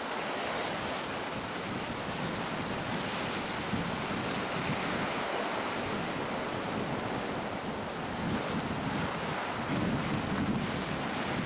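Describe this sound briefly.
Sea surf washing onto a rocky shore, a steady rush of water, with wind buffeting the microphone.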